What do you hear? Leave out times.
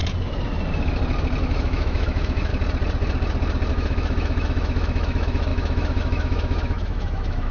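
CAT D11 bulldozer's diesel engine running loud through a straight, unmuffled exhaust stack.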